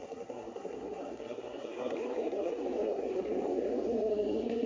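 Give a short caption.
Sound module of an RC semi truck playing a Caterpillar diesel engine with jake brake chatter.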